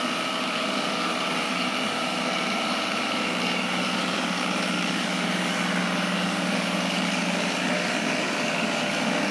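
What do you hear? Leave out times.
John Deere tractor's diesel engine running steadily under load while driving a PTO-powered disc harrow with a seed drill attachment.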